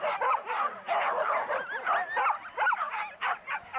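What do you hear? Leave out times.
A pack of boar-hunting dogs yelping together, many high voices overlapping without a break.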